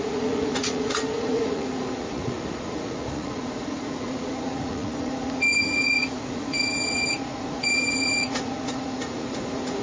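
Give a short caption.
Cynosure Apogee Elite laser powering up and running its system check: a steady hum under a whine that rises, holds and falls away several times.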